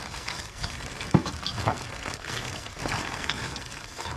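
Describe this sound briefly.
Empty aluminium drink cans and glass bottles clinking and clattering against each other as a plastic garbage bag of them is handled and shifted in a car boot, with the bag rustling.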